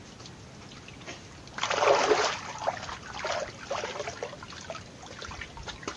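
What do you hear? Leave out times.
Water being splashed and poured by a person bathing.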